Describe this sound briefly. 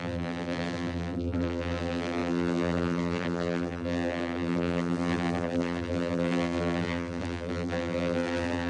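Four-wheeler (ATV) engine running under load, its pitch rising and falling over and over as the rider throttles up and eases off.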